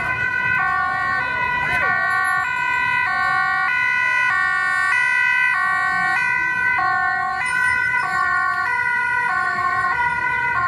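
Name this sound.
ambulance siren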